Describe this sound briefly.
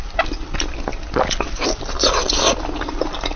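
Close-miked wet chewing and mouth smacking of gelatinous braised pork with glass noodles in broth, a run of irregular small clicks and squelches.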